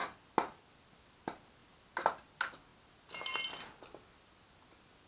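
Hammer tapping a half-inch box-end wrench onto the bolts of a cast-iron Garrett turbo exhaust housing to break them loose: five sharp metal-on-metal taps, then a louder clang about three seconds in that rings for about half a second.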